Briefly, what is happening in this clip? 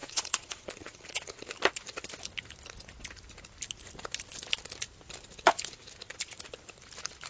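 Close-up chewing and crunching of crisp fried Indian street snacks, a fried pastry shell and papdi chaat, with frequent sharp, irregular crackles.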